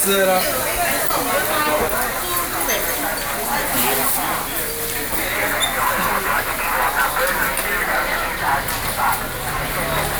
Ln., Zhongzheng Rd., Xindian Dist. - Traditional markets